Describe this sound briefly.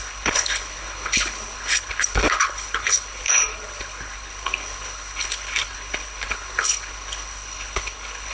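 Knife scraping soft cream cheese out of a plastic tub and tapping against a small ceramic bowl: scattered light scrapes and clicks.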